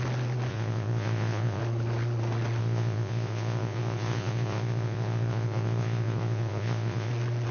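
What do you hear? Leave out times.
Motorbike engine running steadily at road speed, ridden to charge its battery, under heavy wind and road rush on a phone microphone.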